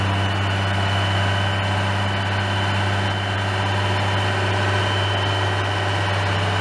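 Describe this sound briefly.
Komatsu 140M haul truck's Cummins K19 six-cylinder turbo diesel idling.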